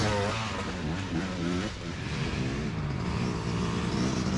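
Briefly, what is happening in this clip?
Off-road dirt bike engines being ridden hard along a rough trail, the engine pitch rising and falling again and again with the throttle and gear changes.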